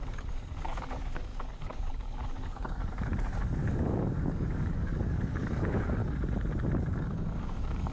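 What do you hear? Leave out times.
Wind buffeting an action camera's microphone together with the rumble and rattle of a mountain bike's tyres and frame running fast down a loose gravel trail.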